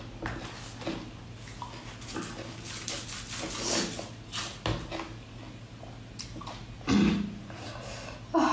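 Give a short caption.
Eating sounds.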